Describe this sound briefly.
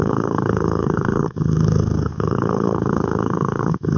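Cat purring steadily.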